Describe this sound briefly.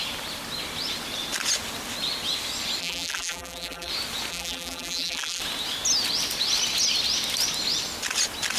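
Birds chirping in a wooded gorge.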